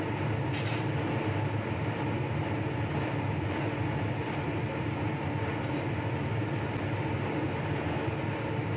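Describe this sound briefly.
Steady machine hum of a running fan or blower, even and unchanging.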